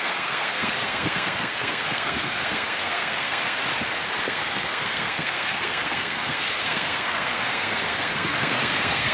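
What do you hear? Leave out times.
Steady rushing of a swollen, muddy river in flood after heavy rain, running high and fast.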